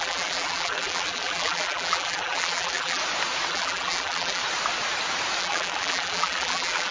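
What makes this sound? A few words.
rain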